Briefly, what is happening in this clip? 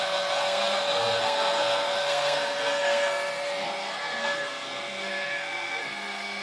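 Homebuilt CNC router v-carving pine: the router spindle runs steadily with a constant high whine while the stepper motors hum in lower tones that keep shifting in pitch as the axes move.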